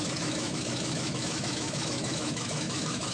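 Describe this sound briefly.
Ford F100 pickup's carbureted V8 engine running at a steady idle, even and unrevved.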